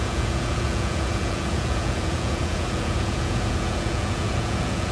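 Steady hum and hiss of running fans or ventilation, even throughout, with a faint constant low tone.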